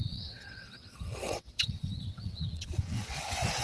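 Someone eating cup noodles, slurping the soup and noodles, with a couple of light clicks and a longer slurp near the end. A low irregular rumble sits underneath on the microphone.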